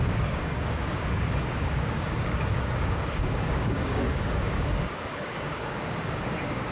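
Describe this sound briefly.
Steady rumble and hiss of a Boeing 767-300 freighter's jet engines at taxi power, with a few brief knocks.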